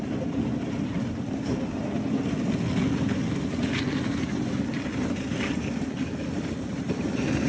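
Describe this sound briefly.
Steady rushing rumble of a husky-drawn sled moving over packed snow: the runners sliding on the trail with wind buffeting the microphone, and faint scattered ticks.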